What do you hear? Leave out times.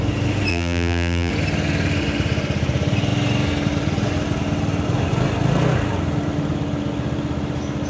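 A motor scooter rides up and idles.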